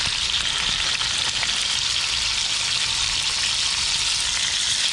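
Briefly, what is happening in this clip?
Mackerel steaks frying in hot coconut oil in a pan.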